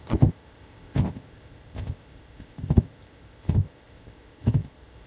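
Computer mouse clicking at a steady pace, six sharp clicks about 0.8 seconds apart, each with a low knock under it.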